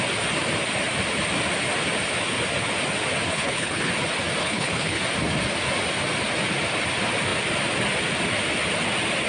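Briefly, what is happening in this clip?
Waterfall in full flow: a steady, loud rush of falling water.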